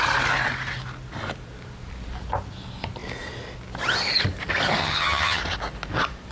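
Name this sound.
screen cleaning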